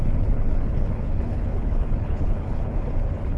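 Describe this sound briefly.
Semi-truck running down the road: a steady low rumble of engine and road noise.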